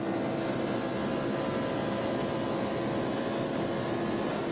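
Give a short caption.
Supercar cruising flat out in seventh gear at over 300 km/h, heard inside the cabin: a steady engine drone with a few held tones over loud wind and tyre rush.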